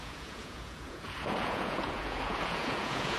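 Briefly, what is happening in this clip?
Sea waves breaking and washing up a beach.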